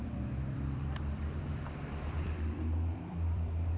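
A motor vehicle engine running steadily: a continuous low hum whose pitch shifts slightly.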